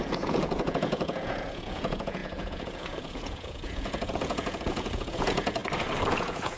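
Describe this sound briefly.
Mountain bike rolling down a rough, steep dirt descent: a steady rattle with fast ticking from the bike over a noisy rumble.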